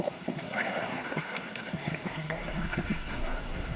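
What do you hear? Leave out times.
Muffled underwater ambience picked up by a submerged camera: faint water noise with scattered small clicks.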